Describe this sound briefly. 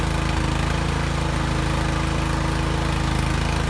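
Cub Cadet 3X 30 HD snowblower's single-cylinder engine running steadily at full throttle just after a recoil-pull cold start at about 16 °F on full choke.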